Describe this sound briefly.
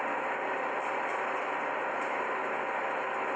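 Spiral bevel gear cutting machine running, its bladed face-mill cutter head turning against a steel pinion as it cuts the spiral teeth: a steady mechanical running noise with a faint hum and a few light high ticks.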